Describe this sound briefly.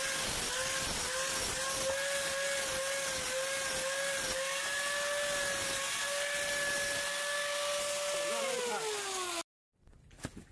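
Handheld angle grinder grinding the steel edge of a hand-forged dao blade, its steady whine dipping again and again as the disc bites into the metal.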